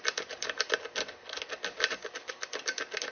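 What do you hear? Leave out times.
Steel lock pick rocked up and down against the pin tumblers in the paracentric keyway of a Best interchangeable-core lock under tension: a rapid run of small metallic clicks as the pins are bounced toward the shear lines.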